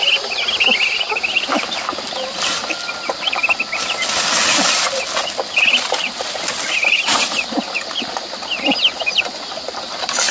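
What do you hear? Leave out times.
Chickens clucking and chicks peeping in short high chirps, with a few sharp knocks and a steady high background drone.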